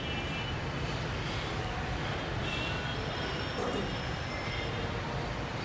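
Steady, low rumbling background noise picked up through the pulpit microphone, with a brief faint knock about four seconds in.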